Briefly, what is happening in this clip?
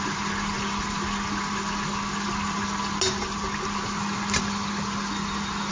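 Butter melting into hot oil in a steel pot, with a faint sizzle over a steady low hum. A few sharp clicks come through.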